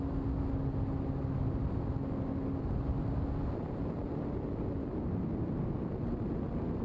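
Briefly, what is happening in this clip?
HobbyZone Super Cub RC plane's electric motor and propeller heard from an onboard camera: a steady drone whose pitch shifts slightly up and down several times with the throttle, under loud rushing wind on the microphone.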